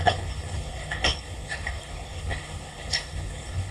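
A few faint, scattered clicks of small metal parts being handled while the solenoid is worked into a car starter motor during reassembly.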